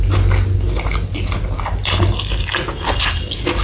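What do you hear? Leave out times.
Close-miked eating.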